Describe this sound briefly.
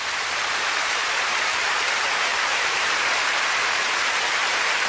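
The orchestra's last chord fading out.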